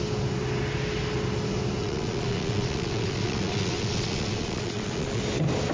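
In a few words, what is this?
machine hum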